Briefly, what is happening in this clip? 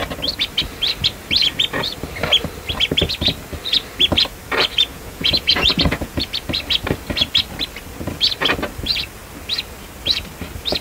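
Freshly hatched ducklings peeping.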